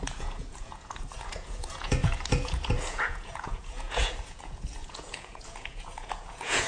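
Italian greyhounds licking and lapping the last of their raw food from stainless steel bowls, with many short clicks and clinks of tongue and muzzle against the metal. There are a few dull knocks on the bowl a little before the midpoint, and a short louder hiss near the end.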